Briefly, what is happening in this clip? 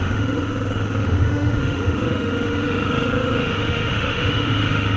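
Yamaha TT350 dirt bike's four-stroke single-cylinder engine running under way.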